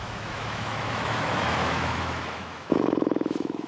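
A car driving past on a wet road, its tyre noise swelling and fading. About three seconds in, a louder fast buzzing rattle starts suddenly and dies away.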